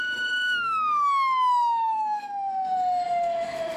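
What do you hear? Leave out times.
An emergency vehicle's siren wailing.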